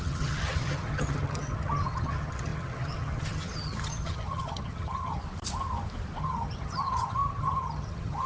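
A bird calling a run of short, arching notes, about two a second, from about three and a half seconds in, over a low rumble.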